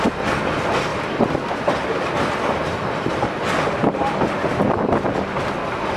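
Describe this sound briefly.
Heritage passenger train rolling along, heard from on board: a steady rumble and rattle of the car with the wheels clicking over the rail joints.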